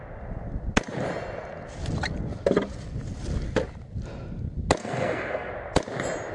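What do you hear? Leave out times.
AR-15 rifle in .223/5.56 firing.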